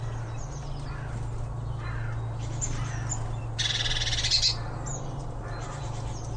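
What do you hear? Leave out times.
Garden birds, blue tits among them, chirping and calling in short, scattered bursts.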